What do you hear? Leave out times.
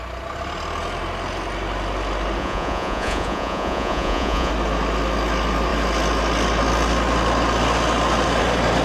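Backhoe loader's diesel engine running as it pushes snow.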